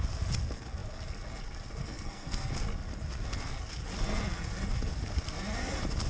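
Talaria Sting MX4 electric dirt bike riding slowly over rough singletrack: a steady low rumble from the ride, scattered clicks and knocks, and a faint steady high whine.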